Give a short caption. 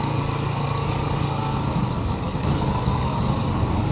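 Motorcycle engine running while it is ridden, recorded by an action camera strapped to the rider's chest, with a steady hiss of road and wind noise over it.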